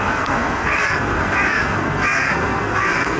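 A bird calling four times, short evenly spaced calls about two-thirds of a second apart, starting about a second in, over a steady background hiss.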